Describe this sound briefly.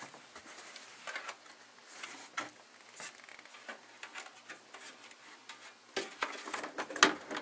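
A computer case's windowed side panel being handled and set back onto the chassis: scattered light clicks and knocks.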